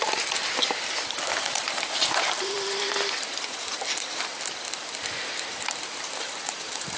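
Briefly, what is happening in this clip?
Small fire of dry leaves on birch bark catching.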